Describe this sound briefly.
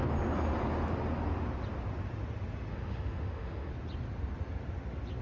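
City traffic.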